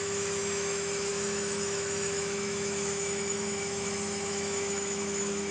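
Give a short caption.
Align T-REX 500 electric RC helicopter hovering: a steady whine from the motor and drive gears over the rushing of the spinning rotor blades, holding one even pitch.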